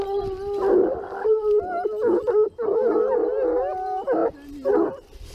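A pack of Gascon Saintongeois hounds baying together, several long, wavering howls overlapping, with a short lull about four seconds in. The hounds are giving tongue as they work the scent of a wild boar.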